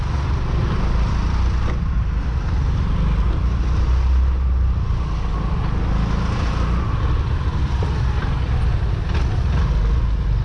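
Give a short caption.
Road traffic noise: a steady low rumble of car engines and tyres heard from a vehicle moving slowly between lanes of cars.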